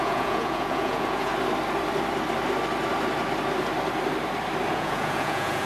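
Horizontal boring mill running steadily, its drive motor and spindle gearing giving a constant hum with several steady tones.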